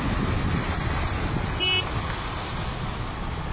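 Street traffic noise with a steady low rumble, and one short, high-pitched toot about one and a half seconds in.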